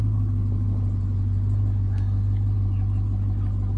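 Pickup truck engine running steadily at a low idle as the truck crawls slowly over rocks, with a few faint ticks about two seconds in.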